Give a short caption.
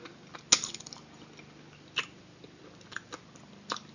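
Close-up eating sounds: chewing, biting and wet mouth smacks as meat is eaten off curried neck bones by hand. They come as scattered short clicks, with a few sharper smacks standing out.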